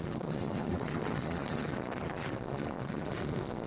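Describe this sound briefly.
Steady wind rush on the microphone over a motorcycle engine running at cruising speed.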